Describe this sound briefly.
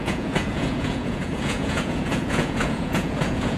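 SBB passenger coaches rolling past, their wheels clattering steadily over rail joints and points under a continuous rumble.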